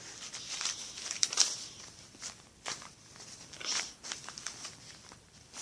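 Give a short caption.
Scattered rustling, soft taps and clicks from hands moving and handling small things close by.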